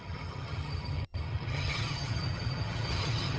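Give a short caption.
KiwiRail diesel train passing.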